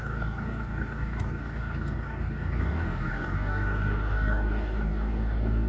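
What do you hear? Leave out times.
A motor vehicle's engine running steadily at low revs, its pitch stepping up and down a few times.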